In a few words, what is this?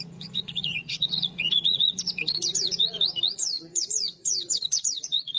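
white-eye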